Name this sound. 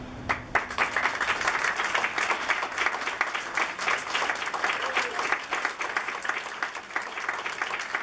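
applause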